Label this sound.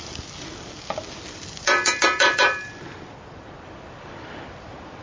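spoon and pan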